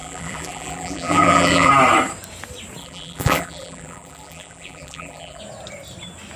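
A cow moos once, a steady call lasting about a second, and a single sharp click follows about two seconds later.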